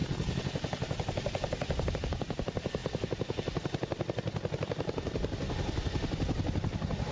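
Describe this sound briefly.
Boeing CH-47 Chinook tandem-rotor helicopter running.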